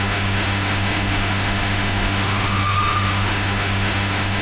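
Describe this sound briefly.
Loud steady rushing hiss over a low steady hum.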